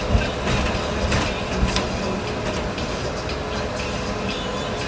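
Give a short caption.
City bus ride heard from inside: steady engine and tyre noise on a wet road, with rattles and a few sharp thumps from bumps.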